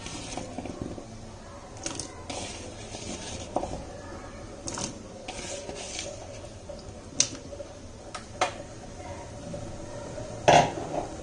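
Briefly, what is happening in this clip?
Potato cubes going into a pot of boiling salted water, with scattered clinks and knocks of a utensil against the pot and soft hiss between them.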